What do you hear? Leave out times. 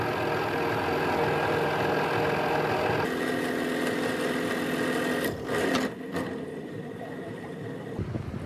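Bench drill press running with a steady motor hum while the bit bores into wood.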